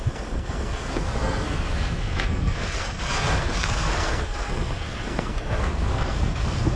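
Wind rushing over the microphone during a fast descent down a ski run: a steady, loud rumbling buffet with no break.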